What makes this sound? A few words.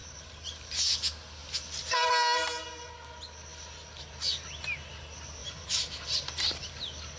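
train horn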